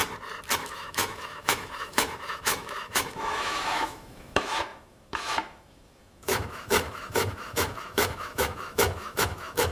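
Chef's knife chopping fresh chives, then dill, on a wooden cutting board: a run of sharp knocks about two a second, each followed by a short scrape. After a pause the chopping starts again, a little faster, with another scrape near the end.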